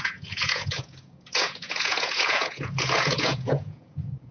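Crinkling and rustling of trading-card packs and cards being handled, in two spells: one in the first second, then a longer one lasting about two seconds before it stops near the end.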